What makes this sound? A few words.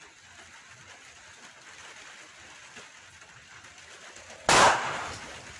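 gunshot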